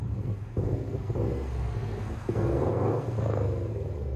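A 2007 Subaru Legacy GT's 2.5-litre turbocharged flat-four is heard at the tailpipe of a single 2¼-inch exhaust with a Vibrant bottle resonator and double-walled tip. The engine is revved up several times, stepping up just after the start and again about halfway. The tone is clean, not raspy, which the shop credits to the resonator.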